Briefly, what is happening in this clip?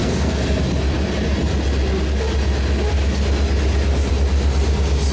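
Freight train rolling past close by: a steady low rumble with the clatter of steel wheels over the rails.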